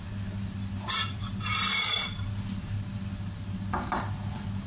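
Kitchenware clinking and scraping: a short clatter about a second in, a longer ringing scrape around two seconds in, and two light clicks near four seconds, over a low steady hum.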